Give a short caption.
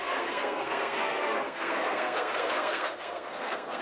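Blue Angels F/A-18 Hornet jets passing in formation.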